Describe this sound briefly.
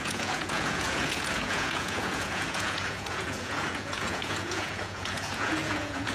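Heavy rain with hail striking hard surfaces: a dense, steady hiss dotted with many sharp ticks from hailstones.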